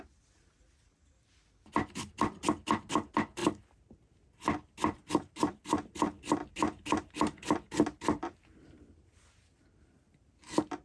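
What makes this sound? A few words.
knife chopping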